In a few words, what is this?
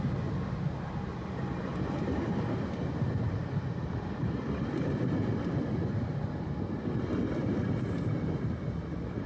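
train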